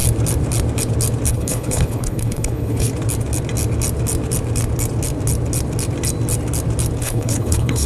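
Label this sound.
ratchet wrench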